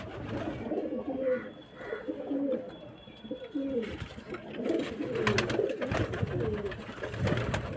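A flock of domestic pigeons cooing together, many low, rolling coos overlapping one another without pause, with a few sharp taps among them.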